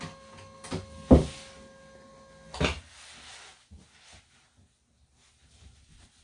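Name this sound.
hair clippers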